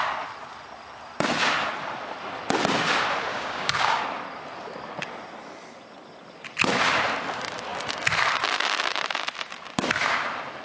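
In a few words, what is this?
fireworks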